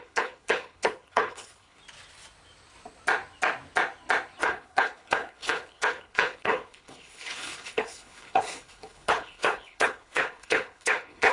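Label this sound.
knife chopping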